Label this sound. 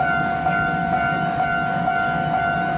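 train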